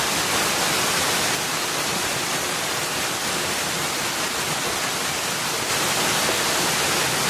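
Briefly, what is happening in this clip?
Small waterfall pouring over rock ledges into a shallow pool.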